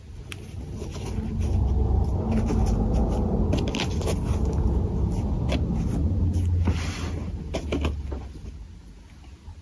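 Soft rubbing and rustling as hands stroke and turn a coonskin fur hat on a cutting mat, with a low rumble and a few light clicks; it swells about half a second in and fades near the end.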